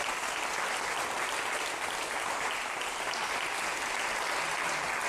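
Audience applauding steadily, a dense mass of hand claps.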